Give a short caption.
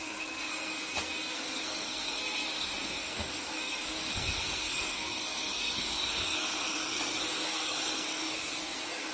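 Xiaomi Robot Vacuum S10 running: a steady fan whir and hiss with a few whining tones.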